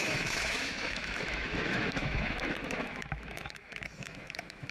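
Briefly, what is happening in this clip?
A close lightning strike.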